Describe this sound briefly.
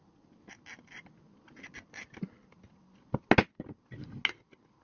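Hand-work noise.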